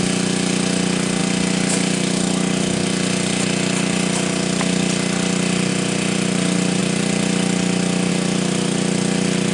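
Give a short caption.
Steady mechanical hum of running machinery: a low, even drone with a stack of overtones that does not change.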